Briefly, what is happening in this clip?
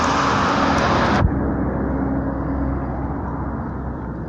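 Outdoor road noise heard while riding along a roadside: wind rumbling on the microphone, and cars and vans passing.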